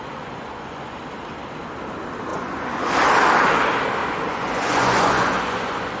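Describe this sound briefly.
Road traffic: cars passing one after another, each rising and fading as it goes by, about a dozen in all.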